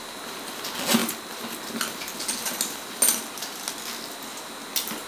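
Leather satchel being handled and set down: scattered light clicks and rustles from its leather and metal fittings, the sharpest about a second in.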